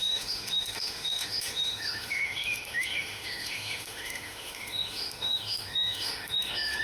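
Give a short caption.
Bird-chirping background track: runs of rapid, high, repeated chirps with twittering calls between them. Under it is a faint steady sizzle of chicken frying in butter.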